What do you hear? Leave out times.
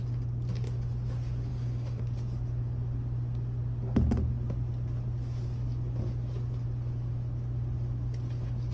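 Packing tape being peeled and torn off a large cardboard box, with cardboard flaps handled. A handful of sharp rips and knocks stand out, one of them a dull thump, over a steady low hum.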